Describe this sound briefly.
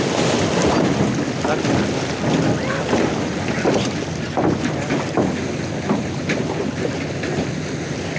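Small lake waves lapping and splashing at the water's edge: a steady wash with a few sharper slaps now and then.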